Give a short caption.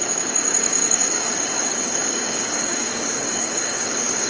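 Steady chorus of crickets, a continuous high trill, over a constant even rushing noise.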